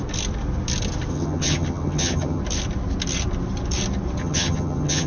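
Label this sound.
ratchet wrench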